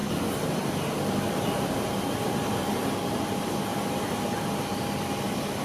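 Steady city street traffic noise with a low hum underneath. A faint, steady high tone is held for about four seconds in the middle.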